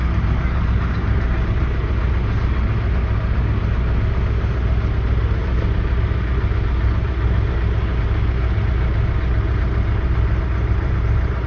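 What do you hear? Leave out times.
1948 Ferguson TEA20's 1.9-litre four-cylinder petrol engine idling steadily.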